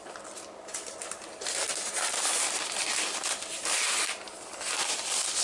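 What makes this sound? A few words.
plastic gloves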